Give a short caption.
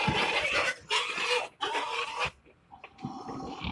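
Pigs squealing inside a livestock transport truck.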